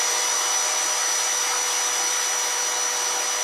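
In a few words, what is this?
bandsaw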